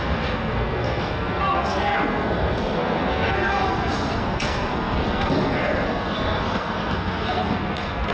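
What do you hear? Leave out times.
Street hockey play: sticks clack against the orange plastic ball and the plastic sport-tile floor in scattered sharp clicks.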